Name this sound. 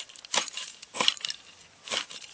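cleaver chopping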